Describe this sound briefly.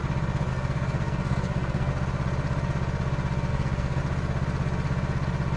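Small MT8-070 MINI tractor's engine running at a steady speed while ploughing.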